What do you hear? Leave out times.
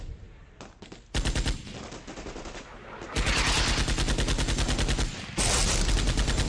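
Automatic gunfire at night.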